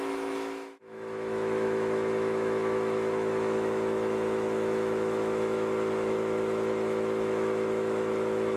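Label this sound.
air compressor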